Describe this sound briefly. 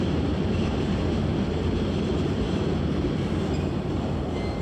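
Freight train of boxcars rolling across a railway trestle bridge, a loud steady rumble of wheels on rail with clacking over the joints.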